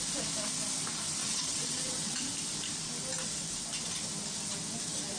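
Wagyu steak and bean sprouts with greens sizzling on a hot steel teppanyaki griddle: a steady hiss with scattered sharp ticks and pops.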